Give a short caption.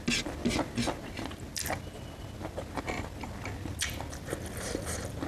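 A person chewing a mouthful of rice and boiled vegetables, with irregular small clicks and wet mouth sounds. Fingers gather rice on the plate between bites.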